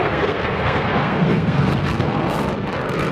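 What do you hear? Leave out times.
Jet noise from an F-22 Raptor's twin Pratt & Whitney F119 afterburning turbofans as the fighter makes a low pass.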